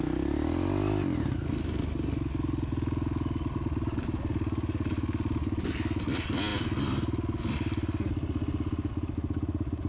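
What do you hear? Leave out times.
Dirt bike engine running close to the microphone, its revs rising and falling several times as the bike is ridden off-road.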